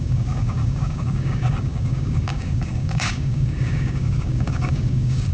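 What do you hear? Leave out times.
Pen writing on paper.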